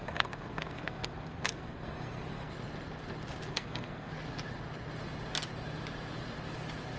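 Scattered light clicks and taps as a Maine Coon kitten scampers and pounces at a feather wand toy on a wooden floor, over a steady low hum.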